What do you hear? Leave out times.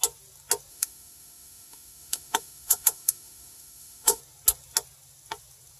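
Wood fire burning down to embers inside a small titanium camping stove.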